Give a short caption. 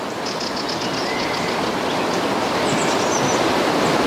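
Outdoor nature ambience.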